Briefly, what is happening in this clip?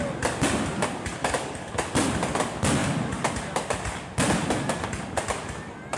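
Aerial fireworks shells bursting one after another, each a sharp bang trailing into a fading rumble, with crackling between.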